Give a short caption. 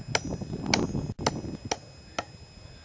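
Machete blade striking a thin wooden stick held on a log.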